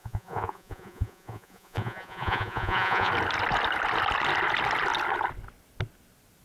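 Waterfall white water splashing and rushing right against the camera, a dense crackling rush lasting about three seconds. Before it come scattered knocks and taps, and a sharp knock, from the camera being handled and bumped; another single knock follows the rush.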